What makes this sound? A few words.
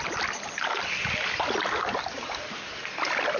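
kayak paddle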